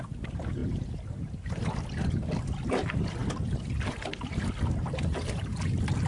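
Wind buffeting the microphone, over water lapping and small splashes at the boat's side where a northern pike is held in the water to revive it before release.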